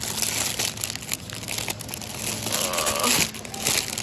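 Crinkling and rustling of plastic-wrapped zucchini packs being handled and shifted in a cardboard produce box, over a low steady hum.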